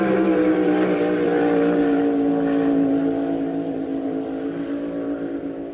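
Inboard racing hydroplane engine running at full throttle through the speed trap, its pitch dropping as the boat passes, then fading away as it runs off into the distance.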